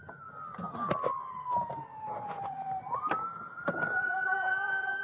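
Police car siren in a slow wail, its pitch sliding down over about three seconds, snapping back up and falling again, with several sharp knocks and thumps mixed in. The siren cuts off abruptly just before the end.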